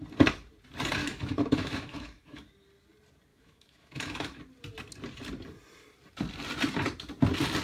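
Hands rummaging through fluffy bedding and plastic tubes in a hamster cage: rustling with many clicks and knocks of plastic, in spells with a short pause about two and a half seconds in.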